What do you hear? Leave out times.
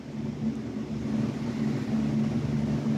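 Steady low background hum with faint room noise.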